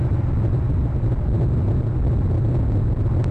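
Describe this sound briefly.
A steady, unchanging low rumble with a faint hiss above it, picked up by an outdoor webcam's microphone.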